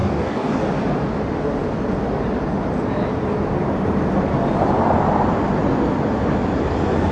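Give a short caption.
Steady street traffic noise, swelling a few times, with indistinct voices mixed in.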